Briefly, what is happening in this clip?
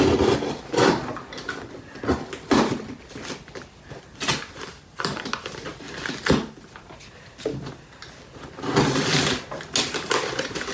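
A cardboard shipping box being worked open at its top by hand: stretches of scraping and rustling of cardboard and packing tape, with a few sharp knocks.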